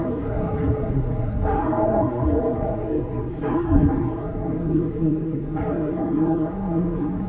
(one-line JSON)
{"title": "Rue de la Capitale, Marseille, France - Marseille - quartier du Roucas-Blanc - Festivité du 15 Août.", "date": "2022-08-14 20:30:00", "description": "Marseille - quartier du Roucas-Blanc\nFestivité du 15 Août.\nLa procession arrive à la bonne mère.\nLe son du bourdon résonne sur la ville pendant que l'orage gronde.\nPrise de son : JF CAVRO\nZoom F3 + Neuman KM 184", "latitude": "43.28", "longitude": "5.37", "altitude": "74", "timezone": "Europe/Paris"}